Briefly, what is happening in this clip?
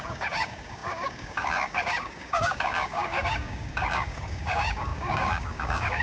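A flock of flamingos calling: many short, honking calls overlapping in a continuous chorus.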